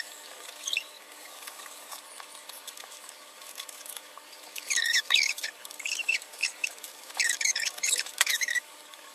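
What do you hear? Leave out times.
Scissors snipping through fabric: a few scattered cuts.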